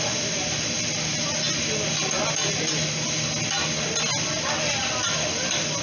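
Shrimp and scallops sizzling on a hot teppanyaki griddle, a steady hiss, with the chef's metal spatula and fork clicking and scraping against the steel plate in quick, irregular strikes from about one and a half seconds in.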